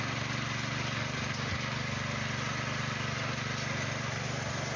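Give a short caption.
Toyama 212cc mini tiller's single-cylinder four-stroke petrol engine running steadily under load while its rotating tines churn through dry soil.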